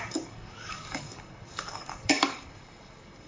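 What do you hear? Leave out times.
Metal serving spoon stirring and tossing a wet, leafy salad with glass noodles in a stainless steel mixing bowl. The spoon clinks and scrapes against the bowl at irregular moments.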